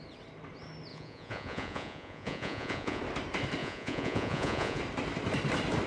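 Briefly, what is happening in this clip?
Seibu 2000-series electric train passing close by as it brakes into a station.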